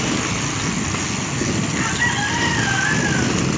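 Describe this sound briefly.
Wind buffeting the microphone of a moving bicycle, with a rooster crowing faintly in the background.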